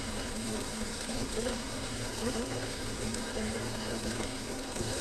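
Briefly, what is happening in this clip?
Belt-driven workshop machine running steadily: a constant motor hum over an even hiss.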